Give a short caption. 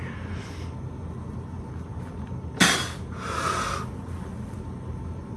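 A man's forceful breaths out through pursed lips while flexing.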